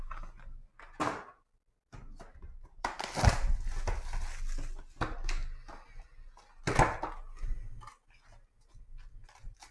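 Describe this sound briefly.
Trading-card packs being torn open by hand and their wrappers crumpled, in a run of short, irregular tearing and crinkling sounds.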